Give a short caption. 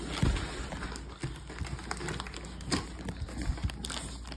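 Cardboard shipping box being handled, with crinkling and crackling of packaging and a few sharp knocks.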